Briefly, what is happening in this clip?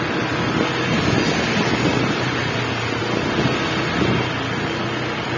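Wind buffeting the microphone of a moving scooter, with the motorbike's small engine running steadily underneath as a low hum.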